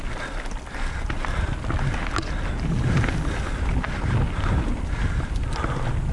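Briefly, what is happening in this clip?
Mountain bike descending a gravel forest trail at speed: wind buffets the camera microphone in a loud low rush over the rumble of tyres on loose gravel, with scattered sharp clicks and rattles from stones and the bike.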